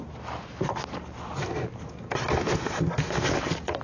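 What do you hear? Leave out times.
Handling noise.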